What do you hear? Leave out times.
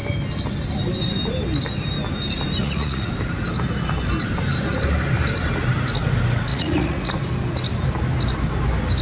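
Insects chirping outdoors: a high, evenly spaced chirp repeating steadily.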